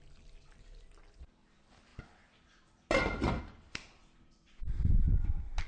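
Hot water pouring from a kettle onto frozen kale in a steel pot, then the pot's metal lid clanks down with a ringing clatter about halfway through. Near the end comes a loud low rumble.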